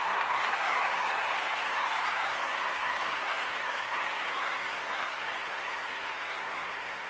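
Sustained applause from a crowd, loudest at first and fading out gradually toward the end.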